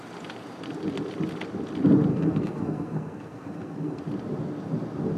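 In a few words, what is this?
thunder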